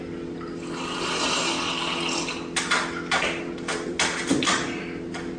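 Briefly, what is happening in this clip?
Close-up mouth sounds of drinking.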